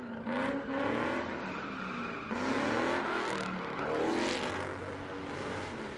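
Car engine revving hard again and again, each rev climbing in pitch, while the tyres spin and squeal as the car slides through donuts.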